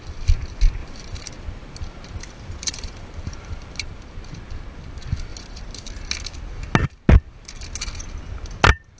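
Metal climbing gear clinking and jangling: carabiners and protection on the climber's harness knocking together as a carabiner is handled, with many small sharp clicks. A few loud knocks come about six and a half and eight and a half seconds in.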